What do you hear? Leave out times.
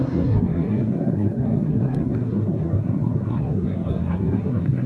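Wind rumbling on a camcorder microphone, with faint voices of players talking in the background.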